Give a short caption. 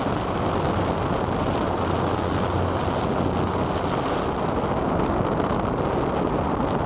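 Steady rush of airflow over a camera mounted under an E-flite Timber RC plane in flight.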